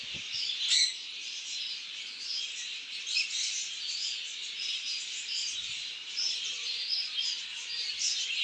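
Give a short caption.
A colony of conures in an aviary chattering, with many overlapping high chirps and squawks that never let up.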